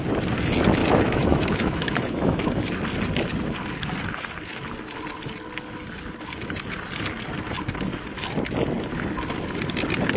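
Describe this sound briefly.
Wind buffeting the microphone of a mountain bike's handlebar camera while the bike rolls along a dirt trail, with scattered clicks and rattles from the bike over rough ground.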